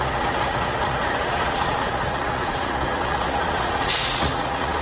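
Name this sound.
semi truck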